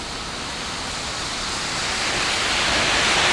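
City traffic on a wet avenue: a steady hiss of tyres on rain-soaked asphalt, growing louder over the last couple of seconds.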